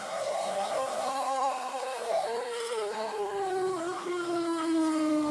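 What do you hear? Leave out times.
Several outdoor warning sirens (a Thunderbolt 1000B, Federal Signal 2001-130DC, Modulator 6048 and Model 2T) sounding a wail together, their pitches rising and falling out of step.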